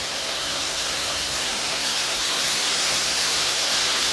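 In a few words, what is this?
wind in leaves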